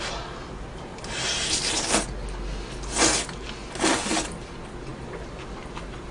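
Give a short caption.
A person eating spaghetti: several short noisy slurps and chewing as noodles are sucked in.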